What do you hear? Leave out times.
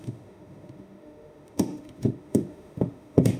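Handheld two-pen battery spot welder firing on nickel strip against a circuit-board pad.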